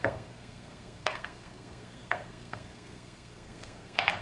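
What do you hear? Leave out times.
Scattered light knocks, clicks and rustles of hands handling a canvas wig block on its stand while a mesh dome cap is pulled down over it and pinned in place.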